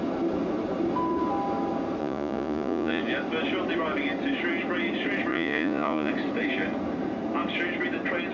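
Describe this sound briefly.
Interior of a Class 158 diesel multiple unit drawing into a station: a steady engine and running drone.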